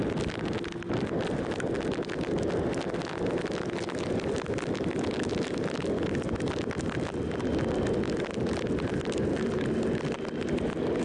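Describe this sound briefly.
Triumph Sprint ST 1050's three-cylinder engine running at a steady cruise, heavily mixed with wind rushing over the microphone.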